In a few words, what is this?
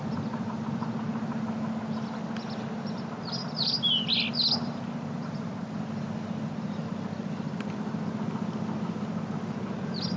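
bird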